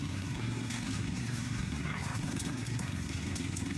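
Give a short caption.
Golden retriever and Irish wolfhound play-fighting on grass: scuffling and pawing, with a few short sharp sounds.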